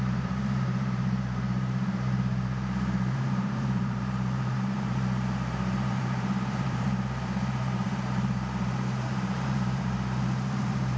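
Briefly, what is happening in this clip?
Sportfishing boat's engine running with a steady low drone while the boat moves along with lines out.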